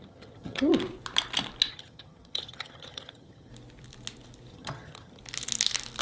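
Snow crab shells cracking and crunching as they are broken apart, a scattered run of sharp snaps and crackles that grows into a dense crackling near the end.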